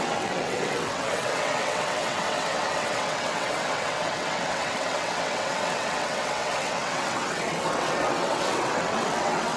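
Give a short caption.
Steady blowing noise, even throughout.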